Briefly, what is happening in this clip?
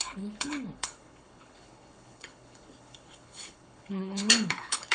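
Chopsticks and spoons tapping and clinking against ceramic bowls and plates as people eat, in scattered light clicks.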